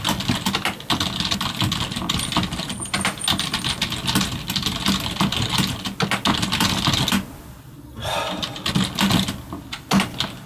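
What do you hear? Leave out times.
Fast typing on a computer keyboard, a dense run of key clicks.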